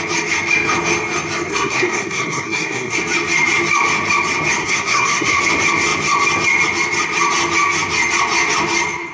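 Hand hacksaw cutting through a mild-steel flat held in a bench vice: rapid, even rasping strokes over a steady metallic ringing tone. The sawing stops about nine seconds in.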